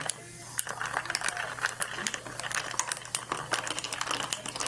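A straw stirring kiwi-ade in a glass mason jar, with rapid irregular clinks and scrapes against the glass from about a second in, over the fizz of freshly poured sparkling soda.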